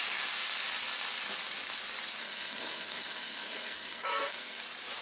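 Floured chicken breast sizzling in hot olive oil in a stainless-steel skillet, the frying hiss easing off gradually. There is one sharp metallic clink of the tongs against the pan about four seconds in.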